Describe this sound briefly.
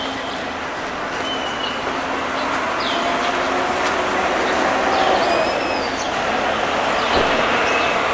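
Outdoor ambience.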